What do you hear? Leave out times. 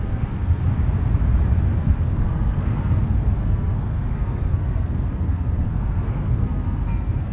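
Outdoor field ambience.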